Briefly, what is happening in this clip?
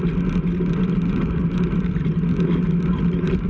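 Steady rush of wind and road noise picked up by a GoPro mounted on a road bike while riding, with a constant low hum and many small rattling ticks.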